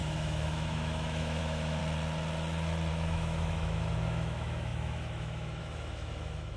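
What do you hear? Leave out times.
Mahindra 575 tractor's diesel engine running hard under heavy load, hauling a loaded trolley so that the front wheels lift. The engine note is steady.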